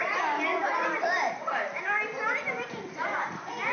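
A group of children talking and calling out over one another.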